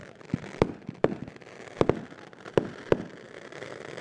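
Fireworks going off: about six sharp bangs at irregular spacing, two close together about two seconds in, with smaller pops between.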